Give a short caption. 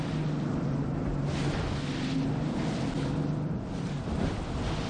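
2018 Nitro Z20 bass boat running through waves: a steady outboard engine drone under heavy wind noise on the microphone, with repeated splashes as the hull slams into the waves and throws spray.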